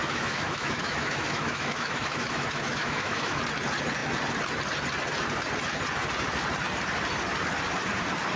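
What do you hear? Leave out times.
Several power looms weaving saree cloth: a loud, continuous mechanical clatter of fast, even strokes that keeps up steadily throughout.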